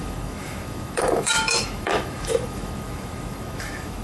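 Steel tin can and an all-metal tactical pen being handled and set down, giving sharp metallic clinks and knocks. A quick cluster of clinks comes about a second in, another about two seconds in and a faint tick near the end.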